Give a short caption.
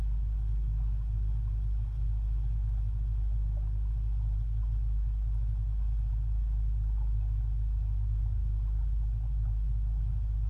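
Motorboat engine running at slow, even cruising speed: a steady deep rumble.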